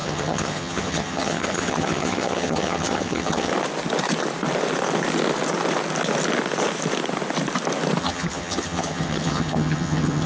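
Horse hooves striking rock and dirt at a walk on a rocky trail going uphill: an irregular run of sharp knocks, a few much louder than the rest. A low rumble comes in near the end.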